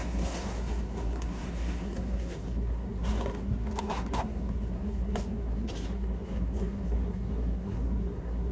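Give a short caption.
Close-miked chewing and mouth sounds of someone eating fast-food fries.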